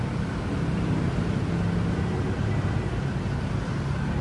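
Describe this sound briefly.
Road traffic running steadily.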